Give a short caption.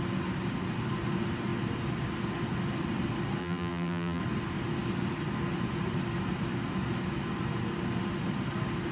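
Steady hum of a ventilation fan.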